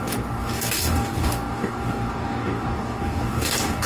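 Aluminium foil wrapper crinkling and crackling as it is peeled open from around a burger, with sharper crackles about a second in and again near the end. A steady hum runs underneath.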